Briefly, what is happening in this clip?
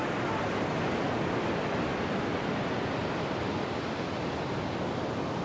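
Steady rushing noise, like wind across the camera microphone, with no distinct events.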